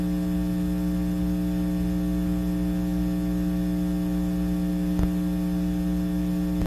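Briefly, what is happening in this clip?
Steady low electrical mains hum on the soundtrack of a silent archival film transfer.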